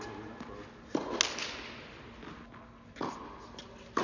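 Tennis balls being hit and bouncing on the hard court: several sharp knocks a second or two apart, the loudest about one and a half seconds in, each ringing out in the reverberant indoor hall.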